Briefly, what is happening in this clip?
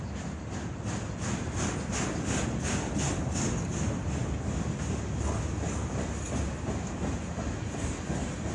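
Freight cars of a passing CN freight train rolling by, steel wheels rumbling on the rails.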